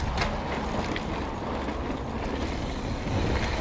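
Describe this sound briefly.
Wind buffeting a mountain bike's GoPro microphone over the noise of tyres rolling on a dirt trail.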